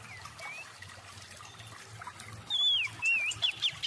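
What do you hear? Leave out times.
Oriental magpie-robin singing in short, sharp, quickly changing whistled phrases repeated all through, over faint trickling water.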